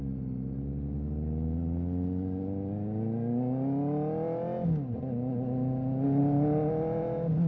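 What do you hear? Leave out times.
Kawasaki Ninja ZX-4RR's inline-four engine through an SC Project exhaust, ridden through the gears.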